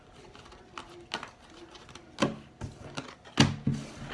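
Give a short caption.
Baseball cards being handled, flipped through and set down on a wooden table.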